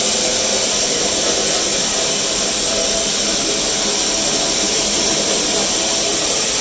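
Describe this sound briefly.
Coal-fired Class B1a steam locomotive standing with steam hissing steadily and loudly, a high, even hiss.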